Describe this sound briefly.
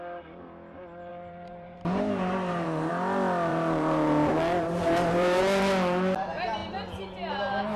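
Rally car engine revving hard at full throttle, its pitch climbing through each gear and dropping sharply at the shifts and lifts, over several passes.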